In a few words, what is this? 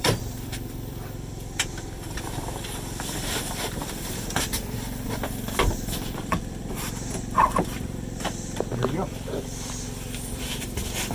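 bed support bar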